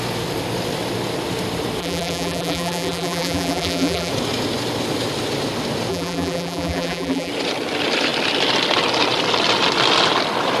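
Automatic car wash heard from inside the car's cabin: a steady rumble of wash machinery and water beating on the car body. A louder hiss of spray builds from about seven and a half seconds in.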